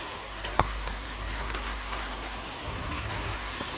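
A car's wiring harness and plastic connectors being handled under the dashboard: a sharp click about a second in and a few faint clicks near the end, over a steady hiss and low rumble.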